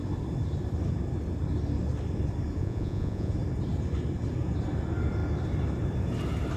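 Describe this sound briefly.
Outdoor background noise.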